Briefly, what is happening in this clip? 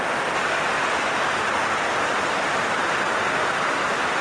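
Creek water rushing steadily over a shallow riffle, an even hiss with no breaks.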